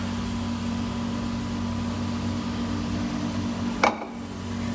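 A steady low hum from a running kitchen appliance or fan, with a faint, even, higher tone above it. About four seconds in comes a single sharp knock.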